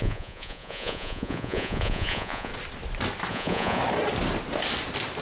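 A large cardboard box being lifted, tipped and laid down: scattered knocks and thuds, with the cardboard scraping and rustling more busily toward the end.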